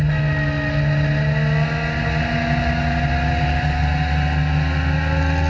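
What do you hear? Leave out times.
Legend race car's Yamaha four-cylinder motorcycle engine at racing speed, heard from inside the cockpit.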